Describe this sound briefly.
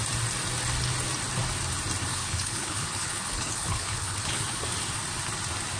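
Food cooking in a pan on the stove, sizzling and bubbling steadily with small scattered crackles.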